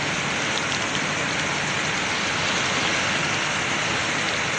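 Fast muddy floodwater rushing in a swollen stream: a steady, even rush of water.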